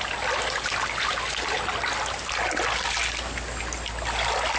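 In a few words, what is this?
water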